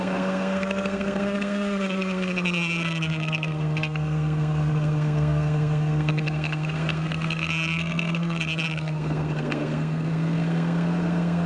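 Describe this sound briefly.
Onboard sound of a 1982 Van Diemen Formula Ford's four-cylinder engine running hard at racing revs.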